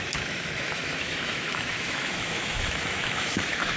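Steady, even outdoor hiss with a few faint, short clicks.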